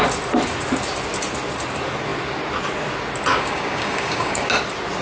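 Dough being rolled out with a wooden rolling pin on a round board, with a few sharp clacks and knocks of the pin against the board, about five spread out.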